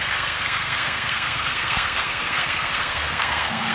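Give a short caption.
Battery-powered TOMY Plarail toy trains running on plastic track: a steady whirr of small motors with the wheels clattering over the track.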